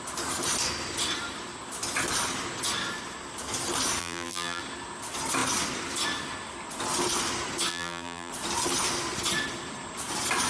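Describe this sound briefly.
Wire mesh panel welding machine running.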